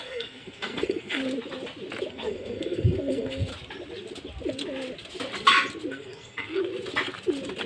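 Several racing pigeons cooing over one another in a loft, a continual low warbling, with scattered light taps and a brief louder rustle about five and a half seconds in.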